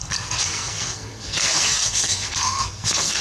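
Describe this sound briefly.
Leaves rustling and small twigs crackling as a baby macaque climbs and swings through a sapling's branches.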